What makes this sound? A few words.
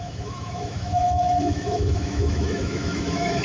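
vehicle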